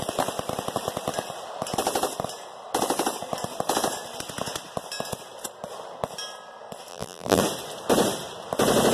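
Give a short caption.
Gunfire from a firing line of AR-style rifles and other firearms shooting at once.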